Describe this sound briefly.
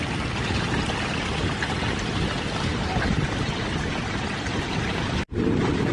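Water from a small forest spring trickling and splashing over stones, a steady even wash.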